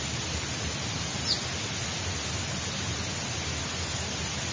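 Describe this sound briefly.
A steady hiss throughout, with sharp wooden clicks and knocks from split sticks being laid on a campfire under a kettle.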